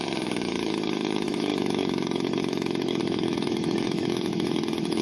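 Small two-stroke chainsaw engine on a large-scale B-29 model airplane running steadily with a fast, even firing buzz, just after catching from an electric starter.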